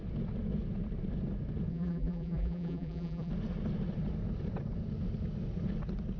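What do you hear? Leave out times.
Strong wind buffeting the microphone of a camera on a moving road bike: a loud, steady low rumble, with scattered small clicks and knocks from the ride.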